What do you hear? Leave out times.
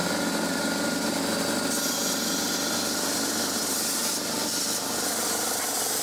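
Sandblasting: a blast gun fed from a pressure pot hissing steadily as sand and compressed air stream onto a metal tractor hood.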